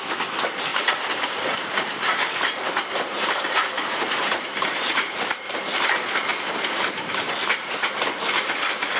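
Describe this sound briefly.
Freight train wagons rolling past close by, their steel wheels clicking rapidly over the rail joints amid steady rattling track noise.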